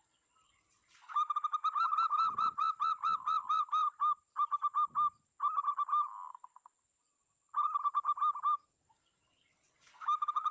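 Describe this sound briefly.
Zebra dove (perkutut) giving its rattling 'kerot' call.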